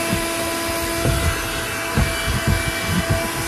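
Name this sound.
vacuum cleaner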